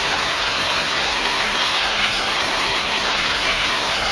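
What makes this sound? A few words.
river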